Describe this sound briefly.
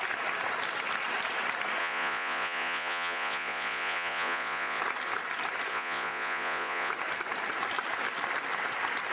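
Audience applauding steadily, a long round of clapping.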